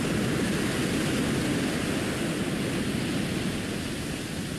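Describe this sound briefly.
Recorded ocean surf: waves rolling in and washing up a sandy beach, swelling and ebbing in long surges.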